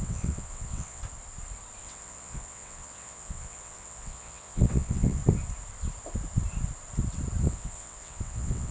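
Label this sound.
crocheting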